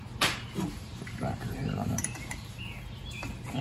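Small metal clicks and clinks of an open-end wrench working on the jet ski carburetor's fittings, with one sharp click about half a second in and a few lighter ticks around the middle.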